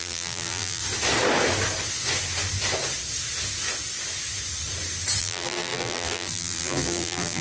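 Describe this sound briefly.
Scattered sharp knocks and clatters of a knife, cutting board and utensils on a kitchen counter as it is cleared, over a faint steady hiss of pots steaming on the stove.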